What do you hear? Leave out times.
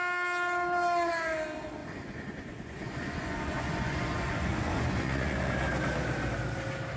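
Caltrain commuter train sounding its multi-tone horn.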